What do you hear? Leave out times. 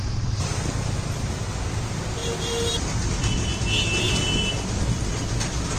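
A motorcycle engine running.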